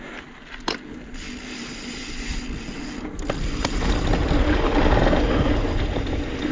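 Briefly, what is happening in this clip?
Mountain bike being ridden over a dirt trail: tyres scraping and crunching on loose ground with rattling from the bike and a low rumble. It grows louder and fades several times as the bike speeds up and slows.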